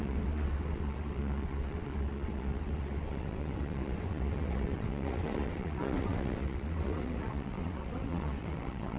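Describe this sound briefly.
Yokohama Municipal Subway 4000-series train running through a tunnel, heard from inside the passenger car: a steady loud rumble of wheels on rail with car-body noise.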